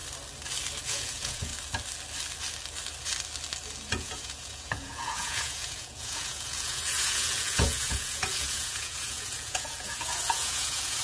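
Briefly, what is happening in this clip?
Shredded potato pancake sizzling in oil in a nonstick frying pan, with a spatula scraping and pressing it and now and then clicking against the pan.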